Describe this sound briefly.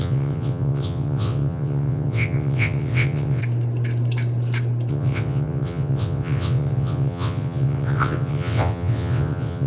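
Sour spray candy bottle pumped again and again into a small plastic cup: many quick, short hissing squirts in a row, over a steady low hum.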